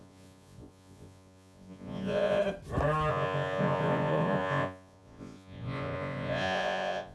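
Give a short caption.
Zwartbles ewes bleating: three long, steady baas.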